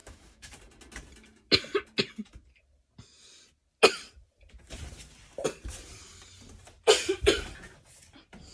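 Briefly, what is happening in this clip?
A person coughing in short bouts.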